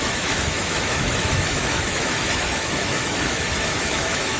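Steady roar of an airliner heard inside the passenger cabin, an even rushing noise with a low rumble underneath.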